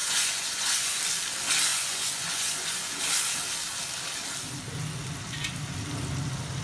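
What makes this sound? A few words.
frying food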